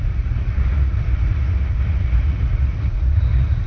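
Wind buffeting the camera microphone: an uneven low rumble with a faint hiss over it.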